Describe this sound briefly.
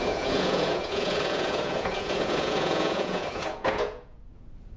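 Power drills boring holes in a thin aluminium panel.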